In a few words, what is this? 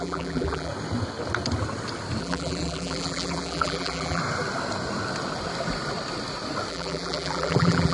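scuba bubbles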